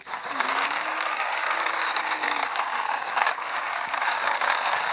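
Plastic toy bus rolling over rough asphalt, its wheels and gearing whirring and rattling steadily. The sound starts about a third of a second in.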